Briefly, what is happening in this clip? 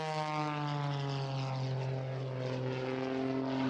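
Modified Pitts aerobatic biplane's piston engine and propeller, a strong buzzing drone through aerobatic manoeuvres.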